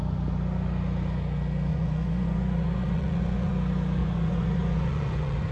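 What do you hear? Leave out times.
Generac 22 kW air-cooled standby generator's V-twin engine running steadily in its cool-down period after utility power returns.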